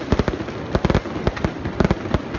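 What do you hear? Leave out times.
Fireworks display going off in a dense, continuous barrage of rapid bangs and crackling.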